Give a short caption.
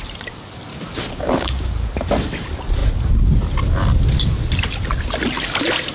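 Water sloshing and splashing around a small inflatable boat as it is launched and moved out onto a lake, with irregular knocks and handling bumps.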